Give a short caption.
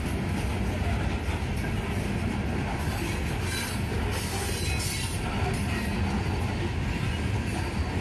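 Coal hopper cars of a freight train rolling past: a steady, loud rumble and clatter of steel wheels on the rails.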